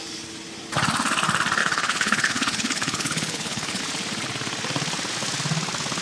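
Black Hawk helicopter's rotor and turbines running: a steady hum at first, then much louder and closer from about half a second in, with a fast, even rotor chop.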